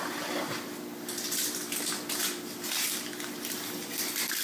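Irregular bursts of rustling and scuffing as a baby shifts and scoots on a hardwood floor, starting about a second in, over a steady low hum.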